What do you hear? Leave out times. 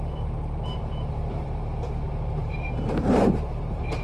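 Cabin sound of a MAN A95 Euro 5 double-decker bus under way.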